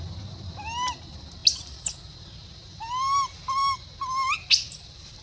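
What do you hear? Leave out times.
Infant long-tailed macaque crying in short arched coos, often two or three in quick succession.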